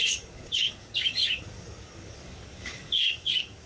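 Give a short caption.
A flock of budgerigars chirping and chattering.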